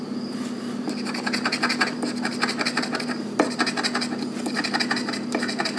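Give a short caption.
An instant lottery scratch-off ticket being scratched, its coating scraped off in several spells of quick rapid strokes separated by short pauses.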